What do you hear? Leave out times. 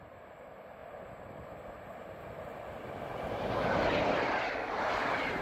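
EP07 electric locomotive and its passenger coaches passing through a station at speed.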